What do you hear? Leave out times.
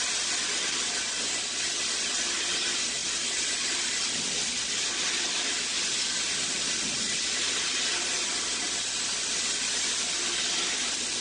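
Sandblast cabinet nozzle blasting 80-grit aluminum oxide at 80 PSI onto a PVD-coated gun barrel: a steady hiss of air and abrasive, working to strip the hard coating.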